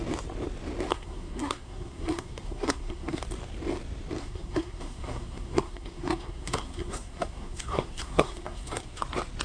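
Teeth biting into and chewing a frozen block of matcha shaved ice, with sharp, irregular crunches several times a second.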